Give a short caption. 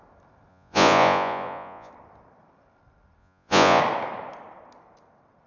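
Glock 20 10mm pistol firing: the echo of one shot fading.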